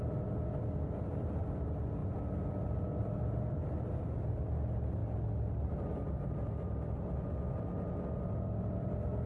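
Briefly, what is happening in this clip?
Yamaha MT-07's 689 cc crossplane parallel-twin engine pulling steadily in sixth gear at highway cruising speed of about 110 km/h, a constant low drone with a steady high whine over it.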